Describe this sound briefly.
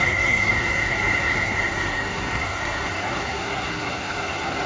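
Suzuki V-Strom DL1000's V-twin engine running steadily while the bike is ridden along a dirt track.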